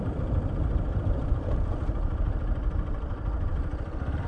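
Motorcycle engine running steadily, a low even rumble.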